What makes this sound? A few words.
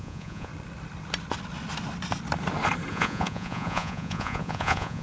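rustling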